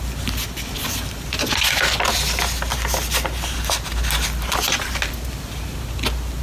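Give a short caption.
Paper sticker sheets being handled and stickers peeled from their backing.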